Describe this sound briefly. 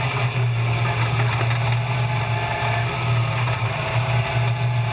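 Stock car's engine heard from inside the cockpit, running loud and steady under way around an oval, with a constant low drone and small rises and falls in pitch.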